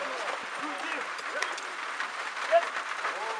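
Several voices of players and touchline spectators calling out across an open football pitch, short shouts overlapping over a steady haze of background noise, with one louder call about two and a half seconds in.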